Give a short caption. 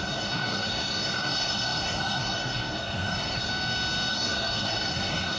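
Steady high-pitched whine of an airliner's jet turbine running at idle, several tones held constant over a low rumble, easing slightly as the aircraft moves away.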